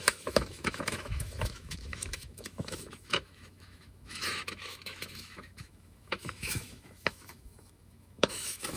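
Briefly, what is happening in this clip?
Paper pages of a model kit's instruction booklet being handled and turned.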